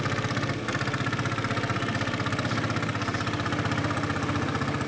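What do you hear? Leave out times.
Ursus tractor's single-cylinder two-stroke hot-bulb engine running under load as it pulls a weight-transfer sled, with a steady knocking beat of single firing strokes.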